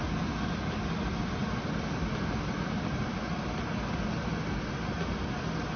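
Steady low rumbling background noise with no distinct events, the constant running hum of the kitchen.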